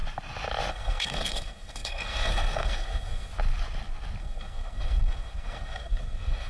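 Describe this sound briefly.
Uneven rumble and knocks from a camera strapped to a dog's chest as it moves.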